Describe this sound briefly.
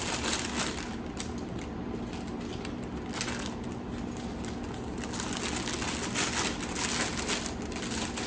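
Plastic packaging crinkling and rustling in irregular bursts as the kit contents are handled and packed away.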